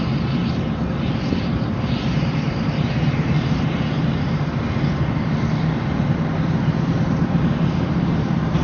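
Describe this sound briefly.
Diesel engines of AAV7 amphibious assault vehicles running steadily as the vehicles push through the surf, mixed with the rush of breaking waves and spray.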